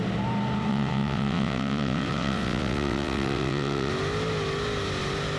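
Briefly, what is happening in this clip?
Light modified pulling tractor's engine running hard.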